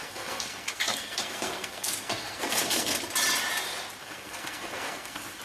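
A stainless steel bar grill grate being set down and shifted over a charcoal grill, giving a series of metal clinks and clatters.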